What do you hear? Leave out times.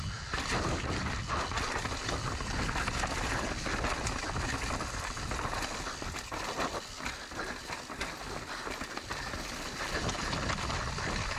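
Mountain bike ridden fast down rocky singletrack: tyres rolling and crunching over loose rock and dirt, with the bike rattling over the bumps and wind rushing over the microphone.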